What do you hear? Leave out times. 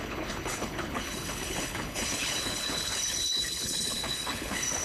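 A steam-hauled passenger train rolling past, its coach wheels clattering over the rail joints.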